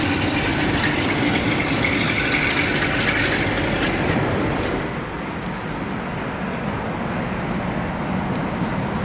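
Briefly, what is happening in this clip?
Two Class 47 diesel locomotives, each with a Sulzer 12LDA28 V12 engine, hauling coaches away under power.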